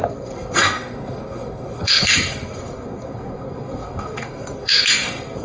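Sharp clicks of a handheld dog-training clicker: one softer click about half a second in, then two quick double clicks about two and four and a half seconds in. They mark the dog's movement while a trick is being shaped.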